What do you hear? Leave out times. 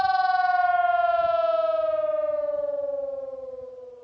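HES 1200 civil defense siren winding down.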